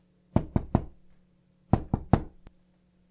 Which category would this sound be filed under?
Sound effects > Vehicles